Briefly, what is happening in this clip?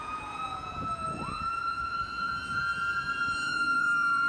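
Fire engine's Federal Q mechanical siren screaming at a high steady pitch.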